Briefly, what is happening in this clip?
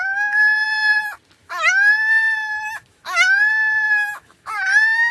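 Puppies howling.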